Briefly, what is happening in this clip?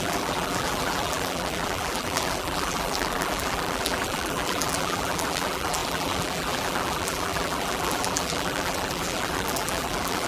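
Steady rain: an even hiss of rainfall with scattered individual drops ticking sharply on a surface.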